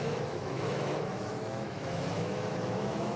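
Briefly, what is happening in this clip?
Demolition derby cars' engines revving hard together, several notes rising and falling at once, with occasional knocks of metal on metal and some tyre squeal.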